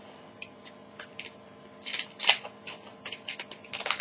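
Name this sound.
card pack wrapper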